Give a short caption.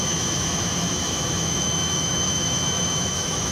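Cabin noise of a Tupolev Tu-134B-3 airliner in flight: its two rear-mounted Soloviev D-30 turbofans run with a steady rush, a low hum and a high whine.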